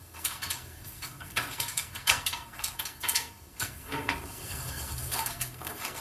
Sound effects > Objects / House appliances
Opening and closing a small metal ladder at home. Recorded with my iPhone.
foley, ladder